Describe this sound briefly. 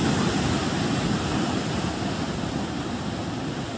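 River rapids: muddy water rushing in white water over a rock slab.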